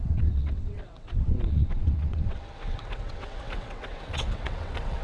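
Gusty wind rumbling on the microphone over the quick, light patter of running footsteps on asphalt.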